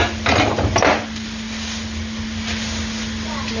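Plastic sheet rustling as hamburger meat is pressed flat like a tortilla: three short rustles within the first second or so, then quiet handling over a steady low hum.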